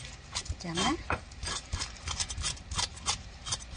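Steel cleaver scraping scales off a small fish on a wooden cutting board: irregular scrapes and knocks of the blade against fish and board, the sharpest knock about a second in.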